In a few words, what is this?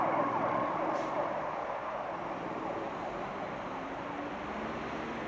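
siren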